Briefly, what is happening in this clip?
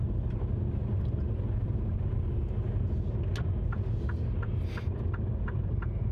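Truck's diesel engine running steadily under way, heard from inside the cab.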